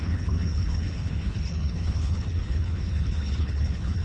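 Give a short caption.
Freight train of covered hopper cars rolling past with a steady low rumble.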